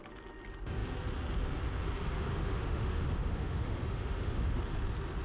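Wind rushing over the microphone of a camera on a moving bicycle, mixed with road noise from riding on tarmac. It is quieter with a few faint clicks at first, then suddenly louder from about half a second in.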